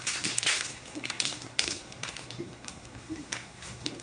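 Small plastic glitter packets crinkling with irregular sharp crackles as they are handled and opened.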